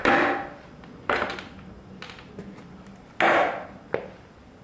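Skateboard clacking and knocking on a hard garage floor: four sharp hits, each trailing off briefly, the loudest about three and a half seconds in.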